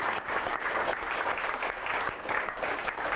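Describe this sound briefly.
A room full of people applauding, dense clapping held at a steady level.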